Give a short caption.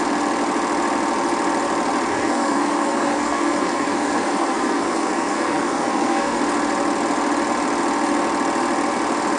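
Film projector running: a steady, unchanging mechanical hum.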